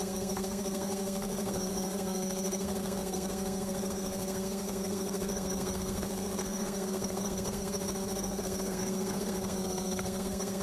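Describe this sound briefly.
Quadcopter drone's propellers and motors humming steadily at one pitch as it hovers, with a thin high whine above the hum.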